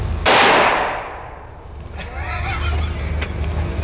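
A single shot from a Smith & Wesson .50-calibre revolver (the .500 S&W Magnum Model 500), about half a second in: one sharp crack whose echo in the indoor range dies away over about a second.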